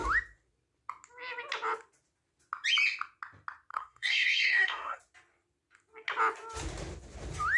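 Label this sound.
parakeet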